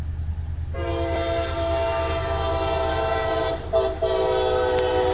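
CSX freight locomotive's multi-chime air horn sounding over a low steady rumble. The horn starts about half a second in as a long blast, breaks off briefly about three and a half seconds in, then sounds again.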